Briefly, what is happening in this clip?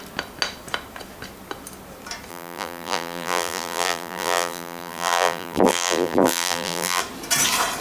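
Light taps as chopped chilli is tipped from a small bowl into a black metal pan.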